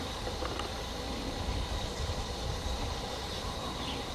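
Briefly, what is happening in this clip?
Forest ambience.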